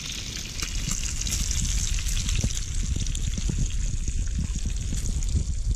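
Bacon sizzling and crackling in a steel skillet on a propane camp stove: a steady hiss full of small pops. A low rumble underneath grows louder about half a second in.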